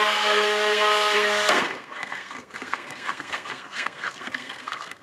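Handheld stick blender running in a bucket of cold-process soap batter for about two seconds, a steady motor hum, then switched off abruptly; a few light knocks follow. It is blending titanium dioxide into batter that is thickening fast.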